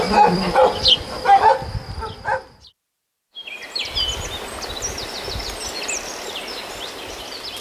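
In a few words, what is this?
dog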